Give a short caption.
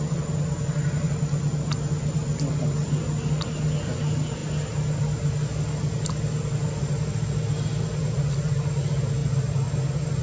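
A steady low motor hum with a thin high whine above it, unchanging throughout, and a few faint clicks.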